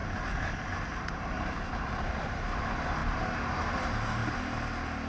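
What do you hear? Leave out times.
Yamaha Ténéré 700's parallel-twin engine running under way on a dirt track, heard from the rider's own bike over a steady rush of wind noise.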